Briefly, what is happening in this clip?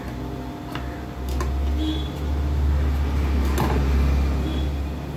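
Tailoring scissors cutting cloth, with a few sharp clicks of the blades.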